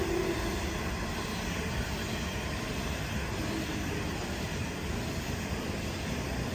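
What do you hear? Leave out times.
Coal train hopper wagons rolling past: a continuous rumble and clatter of steel wheels on rail, with brief wheel squeals now and then.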